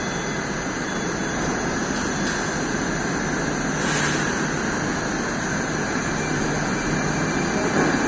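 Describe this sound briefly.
Moscow Metro train standing at the platform: a steady hum from the train and station.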